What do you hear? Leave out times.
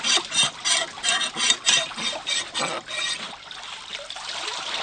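Hands washing food in a basin of water.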